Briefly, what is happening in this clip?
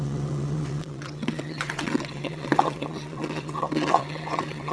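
A person chewing an Oreo cookie filled with mayonnaise.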